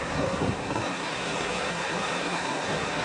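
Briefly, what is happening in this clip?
Cabin of a Honolulu Skyline driverless metro train arriving at its terminal station: a steady hum with several held tones.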